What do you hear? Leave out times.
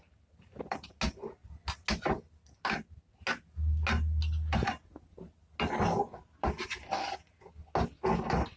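Metal spatula scraping and knocking against a kadai as a thick ground chana dal paste is stirred and pushed around to dry out its water.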